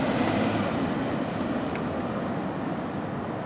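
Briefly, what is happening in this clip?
Vehicles driving off at low speed, with a steady rush of road and engine noise.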